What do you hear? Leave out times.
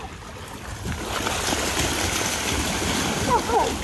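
A pack of dogs running and splashing through shallow seawater: a steady wash of churning, splashing water, with a few brief vocal sounds breaking in over it now and then.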